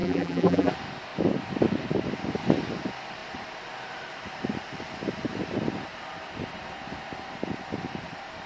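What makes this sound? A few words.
wind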